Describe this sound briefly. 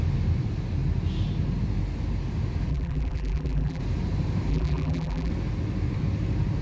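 Steady low rumble of a car in motion, heard from inside the cabin: engine and road noise.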